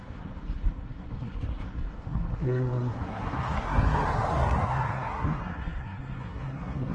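A car passing on the road beside the bike path: its tyre and road noise swells to a peak about three and a half to four and a half seconds in, then fades, and rises again near the end as another vehicle approaches. Under it, wind buffets the microphone of a camera on a moving bicycle, a constant low rumble.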